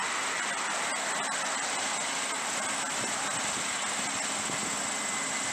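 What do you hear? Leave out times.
Case IH 8230 combine harvesting soybeans, a steady even running noise of engine and threshing.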